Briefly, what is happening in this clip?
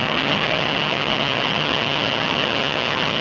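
Surf washing up on a pebble beach, a steady rush of breaking waves.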